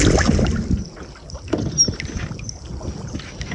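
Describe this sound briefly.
Canoe on calm water.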